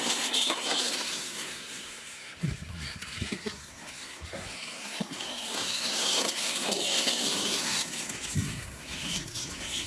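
Radio-controlled monster trucks racing on dirt, their electric motors and gears whining, with a few short thumps.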